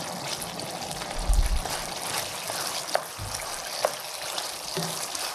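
Wooden spoon stirring braised beef through thick, simmering soy-based sauce in a nonstick pan: a steady wet, sloshing sound. A dull thump about one and a half seconds in, and two brief squeaks a little later.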